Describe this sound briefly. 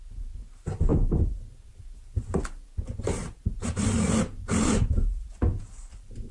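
Cordless drill running in several short bursts as it is worked into a wooden board.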